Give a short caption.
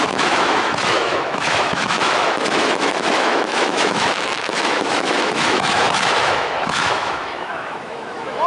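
Fireworks display: shells bursting and crackling in a dense, nearly continuous stream.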